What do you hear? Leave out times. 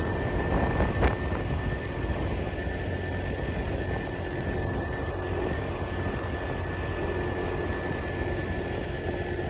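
Steady running noise of a moving vehicle.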